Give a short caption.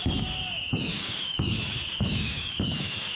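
Mascletà fireworks.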